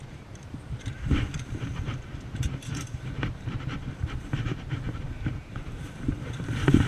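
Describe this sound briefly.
Handling noise: grass, leaves and clothing rustling and scraping against a body-worn camera as someone pushes through bankside vegetation.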